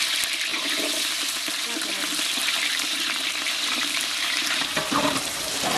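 Sliced onions and green chillies sizzling as they are tipped into hot oil in a large aluminium cooking pot: a loud, steady frying hiss, the first stage of a beef curry. A few light knocks come about four and a half seconds in.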